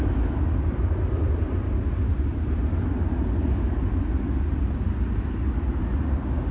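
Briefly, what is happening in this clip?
Wind buffeting the microphone, mixed with the steady rumble of a twin-engine jet airliner's engines on the runway.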